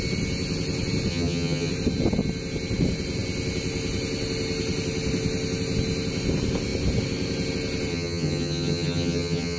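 A fishing boat's engine running steadily: an even, continuous drone with a constant hum.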